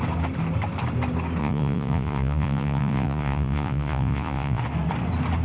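Horses' hooves clip-clopping on a paved street, many short clicks, over a steady, loud low rumble.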